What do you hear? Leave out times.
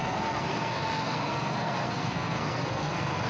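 Steady outdoor background noise with faint, thin high calls in the background.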